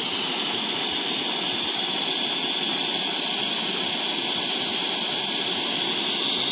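Steady hiss of oxygen and propane flowing through an oxy-propane cutting torch into a garden hose, at about 40 psi oxygen and 5 psi propane, filling a gopher tunnel with an explosive gas mixture.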